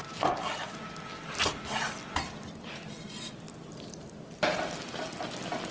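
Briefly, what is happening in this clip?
A knife cutting through cooked skirt steak on a wooden cutting board.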